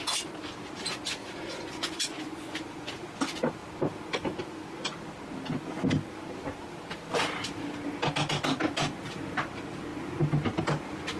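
Metal bar clamps clicking and clacking against each other and the wooden workpiece as they are set and adjusted: scattered sharp clicks, one louder knock about halfway, and two quick runs of rapid clicks near the end.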